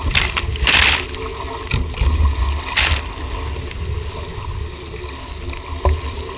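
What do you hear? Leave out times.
Nacra 500 catamaran hull running fast through choppy water.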